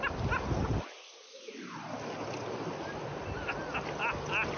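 River current rushing and lapping around a raft. The low water noise drops away for about a second just after the start. In the second half there is a run of short squeaky chirps.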